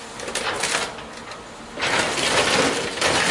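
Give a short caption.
A Caterpillar material handler's grapple claw crushing the body of a Mercedes-Benz SLS AMG, with repeated loud crunching and cracking of metal and glass in irregular bursts over the machine's steady engine hum.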